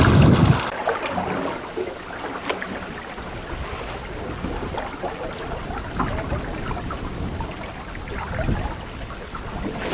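A fish splashing into the river beside an aluminium boat as it is let go, then quiet river water lapping along the hull, with a brief rustle near the end.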